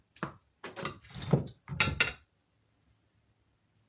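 Small metal parts and tools clattering on a workbench: four or five knocks and clinks in the first two and a half seconds, the loudest about two seconds in with a short metallic ring.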